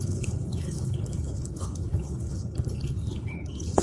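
Water dripping and sloshing in a stainless steel bowl as unhusked paddy rice is washed by hand, with faint scattered ticks and one sharp knock near the end.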